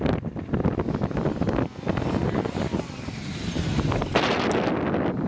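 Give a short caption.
Sport motorcycle engine running and revving under heavy wind buffeting on the microphone.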